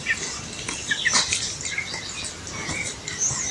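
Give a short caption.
Birds chirping and calling in the background. One repeats a short wavering whistle over and over, while others give higher chirps, and a few faint clicks and rustles of hands working come through now and then.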